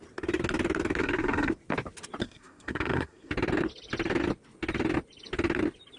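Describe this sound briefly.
Narrow hand chisel cutting into teak.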